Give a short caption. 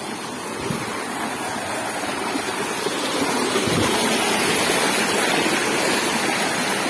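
Shallow hill stream running over rocks.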